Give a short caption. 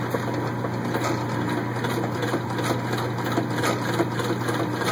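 Antique 1913 White Rotary sewing machine turned by hand at its handwheel, its needle stitching through six layers of denim with a rapid, even mechanical ticking.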